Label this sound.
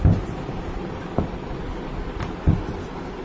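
rolling pin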